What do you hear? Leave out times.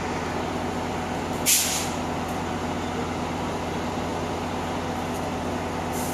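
A Brookville BL36PH diesel passenger locomotive idling at the platform: a steady, loud engine rumble and hum, broken by a few short hisses of air.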